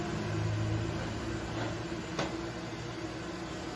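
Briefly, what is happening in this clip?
Strips of dough deep-frying in a large wok of hot oil over a burner.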